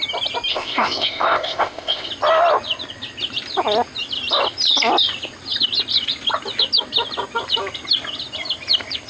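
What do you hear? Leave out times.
A flock of free-range native chickens clucking as they peck up scattered corn.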